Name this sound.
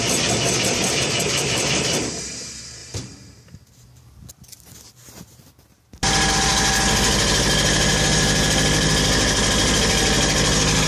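compressor engine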